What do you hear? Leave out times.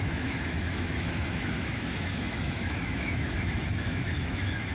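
Intermodal freight train of container flat wagons rolling past at steady speed: a continuous low rumble of wheels on rail.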